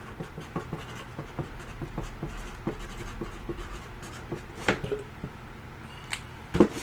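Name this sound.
handling sounds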